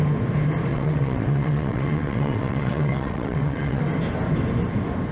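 Oslo Metro train running along surface track, heard from inside the car: a steady low rumble of wheels on rails and running gear.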